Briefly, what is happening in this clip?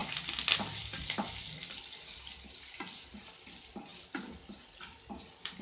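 Crushed garlic frying in hot oil in a kadai with mustard seeds, dried red chillies and curry leaves: a steady sizzle with crackles and pops, and a wooden spatula scraping and knocking the pan as it is stirred.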